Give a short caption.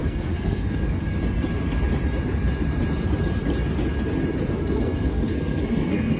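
Freight train rolling past at close range: a steady rumble of cars and wheels on the rails.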